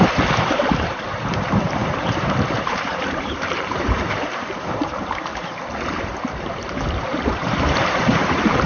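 Wind buffeting the microphone over a steady wash of water, with stronger gusts near the start and near the end.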